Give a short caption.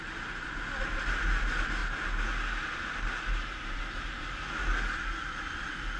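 Wind buffeting the microphone of a camera mounted on a moving motorcycle, with the motorcycle's engine and road noise running steadily underneath at cruising speed.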